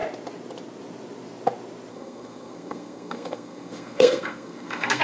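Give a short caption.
Handling sounds of a stiff wire and a plastic cup being worked by hand.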